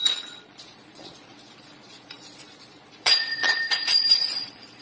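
Small metal objects on a tabletop clinking and ringing with a clear, bell-like tone, twice: once at the start, fading within about a second, and again about three and a half seconds in with several quick knocks, ringing for about a second and a half.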